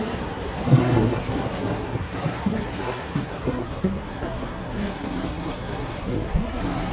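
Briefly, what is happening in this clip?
Steady rushing outdoor noise, mostly wind on the microphone.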